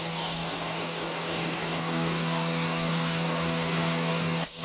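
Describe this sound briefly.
Automatic facial-tissue multipack bagging machine running.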